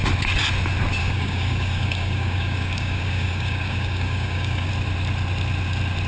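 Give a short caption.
Fire engine's engine running steadily at the pump, a constant low drone while it feeds the charged supply hoses.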